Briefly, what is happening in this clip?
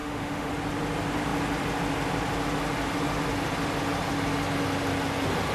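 2014 RAM 1500 pickup engine idling steadily.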